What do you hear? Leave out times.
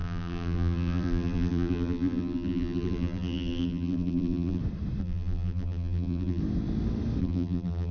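Motorcycle engine running under way, its note rising and falling repeatedly as the rider speeds up and eases off in traffic, over a steady low rush of wind on the helmet microphone.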